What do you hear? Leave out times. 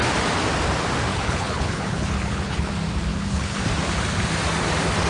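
Small waves breaking and washing up a sandy beach.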